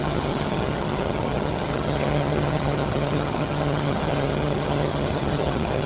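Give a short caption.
Twin-engine jet airliner's engines running as it rolls along the runway: a steady noise with a faint steady whine through it.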